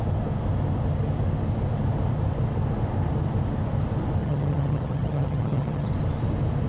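Class 17 Clayton twin-engined diesel locomotive idling: a steady low engine drone with an even hum.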